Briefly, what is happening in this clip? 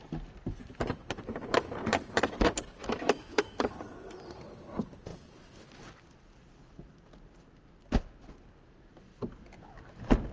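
Hard plastic rooftop cargo case being opened, gear shifted around inside, and the lid shut again.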